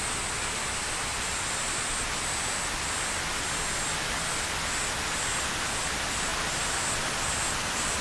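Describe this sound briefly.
Steady rushing wash of falling water from a large plaza fountain.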